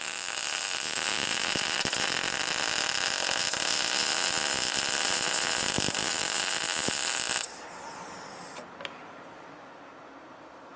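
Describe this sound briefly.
MIG welder arc crackling and sizzling as it lays a continuous seam weld along steel plate. There are two runs.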